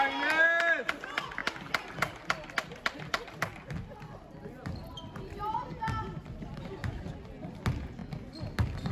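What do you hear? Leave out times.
A basketball being dribbled on a sports-hall floor.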